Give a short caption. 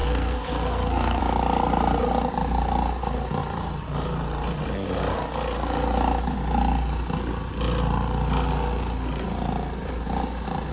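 Electric floor machine running, its motor humming steadily as the pad scrubs the carpet.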